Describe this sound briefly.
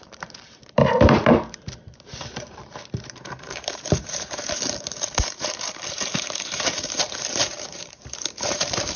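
Plastic shrink-wrap being torn and peeled off a Blu-ray case.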